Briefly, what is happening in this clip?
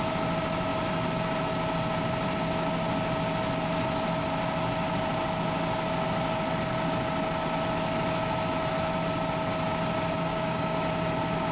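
Steady, loud engine noise of a small aircraft in flight, heard from inside the cabin, with an even hum that does not change.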